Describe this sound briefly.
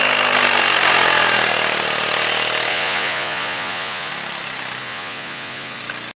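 ATV engine running under load as the quad climbs a snowy slope, its pitch rising and falling with the throttle.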